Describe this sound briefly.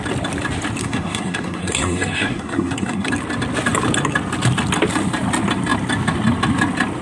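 Small fishing boat's engine running steadily, with a fast even rattle of firing strokes.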